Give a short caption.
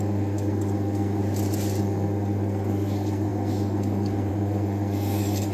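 Steady hum of a kitchen extractor hood fan, with scattered light clicks and knocks of a spatula against a frying pan.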